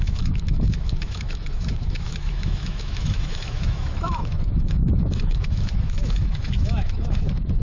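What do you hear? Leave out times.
Quick, rhythmic footsteps on asphalt as a police officer runs between cars, with wind buffeting the body-worn camera's microphone as a heavy rumble.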